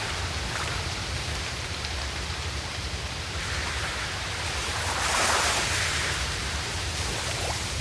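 Steady hiss over a low hum, swelling briefly about five seconds in.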